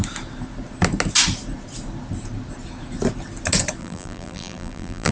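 Scattered clicks of a computer mouse and keyboard, single clicks and quick pairs spread a second or two apart.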